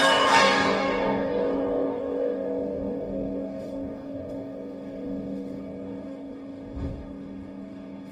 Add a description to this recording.
Ogni giorno, a tutte le ore, come in tutte le Chiese del mondo, suonano le campane.